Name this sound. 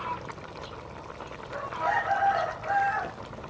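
rooster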